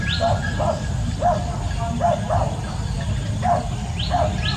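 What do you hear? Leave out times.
Birds calling.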